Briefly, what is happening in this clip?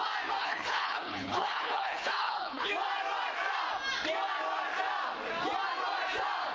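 Concert crowd cheering and screaming, many voices overlapping.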